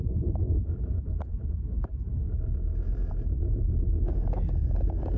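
Vehicle climbing a steep road: a steady low rumble of engine and road noise, with a few sharp clicks.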